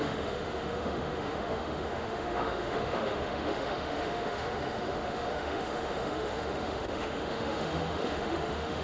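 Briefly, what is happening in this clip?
Compact utility tractor engine running steadily.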